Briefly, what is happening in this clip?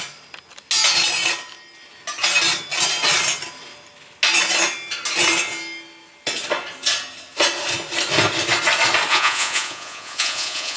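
Stainless steel ash-sifting screen scraping and clinking against the floor and walls of a wood stove's firebox, with coals and ash rattling in the mesh, in repeated bursts of clatter with short pauses between.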